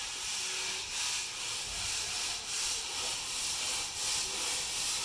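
Steam locomotive hissing steam as it comes up to the platform, with faint regular pulses about every three-quarters of a second.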